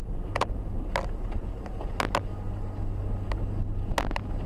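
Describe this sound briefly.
Jeep Grand Cherokee WJ driving slowly over a rough, rocky off-road trail, heard from inside the cabin: a steady low engine drone that swells and eases at times, with frequent sharp knocks and rattles from the bumpy track.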